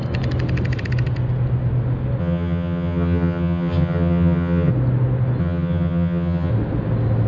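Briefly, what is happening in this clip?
Steady low engine hum and rumble.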